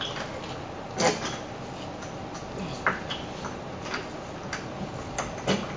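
Scattered light clicks and clinks of hand tools and parts being handled during brake work, about eight in all, the loudest about a second in.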